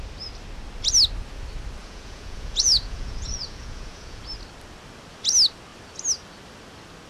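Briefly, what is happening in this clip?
A songbird chirping.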